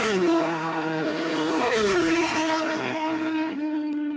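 Race superbike passing close at full speed, its loud, high-revving engine note dropping in pitch as it goes by. A second drop in pitch comes about two seconds in, and then the engine settles to a steady note that fades as the bike draws away.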